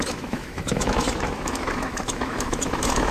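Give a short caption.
2022 Nukeproof Dissent Comp full-suspension mountain bike riding fast downhill: knobby tyres rolling over dirt and gravel, with constant rattling and many small knocks from rough ground and a steady low rush of wind over it.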